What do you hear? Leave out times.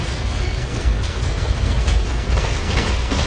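Freight train cars rolling past at close range.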